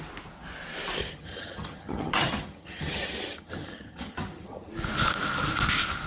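Movement noise of a person walking with a handheld camera: rustling and steps, with breaths close to the microphone, in irregular swells and a sharper burst about two seconds in.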